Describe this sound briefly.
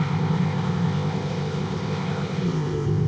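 Suzuki Samurai's engine revving hard under load as the 4x4 struggles stuck in deep swamp mud.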